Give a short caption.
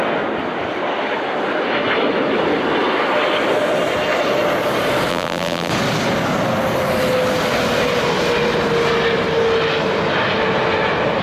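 Steady jet-engine noise of a Boeing 777-300 airliner coming in to land. A whine in the engine noise falls slowly in pitch as the plane passes.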